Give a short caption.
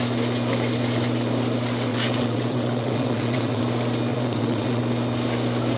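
Plastic bread bag crinkling, with a few light clicks, as the bag is opened by hand, over a steady low hum.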